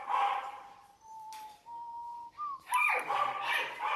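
Caged puppies yapping, with a long, thin whine in the middle, then a quick run of yaps near the end.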